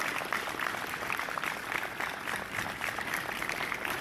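Audience applauding: a steady mass of hand claps, with single sharp claps standing out.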